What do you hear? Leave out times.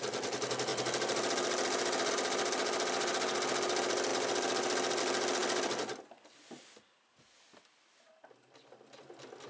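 A Janome Memory Craft 8200 computerised sewing machine stitching at speed.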